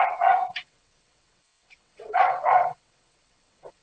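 A dog barking in pairs: two quick barks at the start and two more about two seconds later, faint over a video call's audio.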